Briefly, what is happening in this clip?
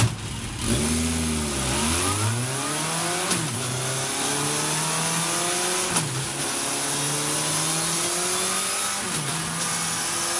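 Suzuki GSX1250FA's inline-four engine revved over and over, its pitch climbing and falling back.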